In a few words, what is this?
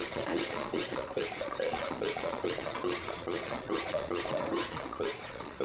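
sprayer pump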